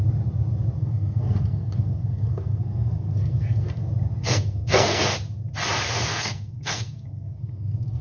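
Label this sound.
compressed air can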